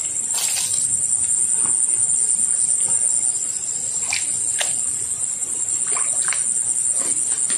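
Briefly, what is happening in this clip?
Insects chirring in a steady high-pitched drone, with a few faint clicks and knocks scattered through.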